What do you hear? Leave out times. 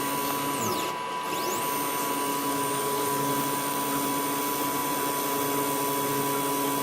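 Small CNC router's 800 W spindle running with a high whine while it engraves an aluminium cylinder on the rotary fourth axis, with a steady machine hum underneath.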